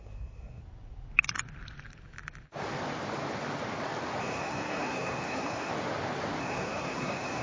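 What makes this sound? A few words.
creek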